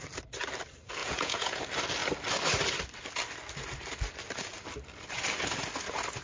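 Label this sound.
packing paper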